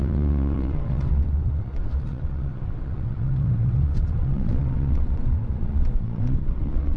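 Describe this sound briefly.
Car engine and road noise heard from inside the cabin as the car drives, the engine note rising and falling with changes in speed.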